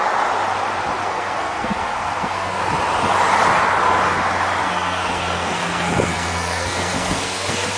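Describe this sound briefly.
SBB RABe 511 (Stadler KISS) double-deck electric train running in slowly with a steady electric hum.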